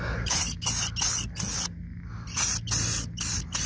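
Aerosol spray-paint can sprayed in about ten short hissing bursts, with a pause around two seconds in, touching up chipped paint.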